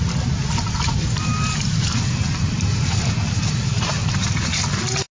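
Outdoor forest-floor ambience: a steady low rumble with scattered small clicks and rustles of dry leaves as macaques shift about on the ground, and a couple of faint short high tones about one and a half seconds in. The sound drops out briefly near the end.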